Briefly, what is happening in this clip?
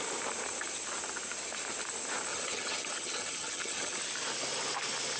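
Footsteps on a leaf-strewn dirt forest trail.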